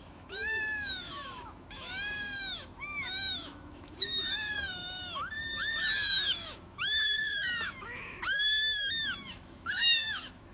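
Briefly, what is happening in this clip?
A litter of young kittens mewing over and over, several at once.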